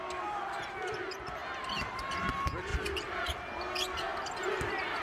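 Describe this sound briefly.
Live college basketball in an arena: a ball bouncing on the hardwood court under a constant murmur of crowd voices.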